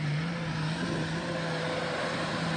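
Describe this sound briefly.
Turbo-diesel engine of an off-road 4x4 running hard under load as it climbs steep, rough ground.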